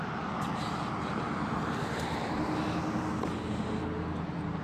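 Road traffic: a car on the road running past, a steady engine and tyre noise, with one sharp click about three and a half seconds in.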